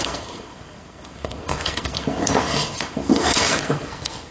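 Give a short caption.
A sheet of pleated origami paper crinkling and rustling as it is folded and creased by hand. The crisp crackling comes in three spells.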